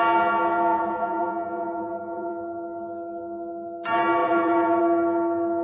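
A large bell tolls twice, about four seconds apart, each stroke ringing on and slowly fading.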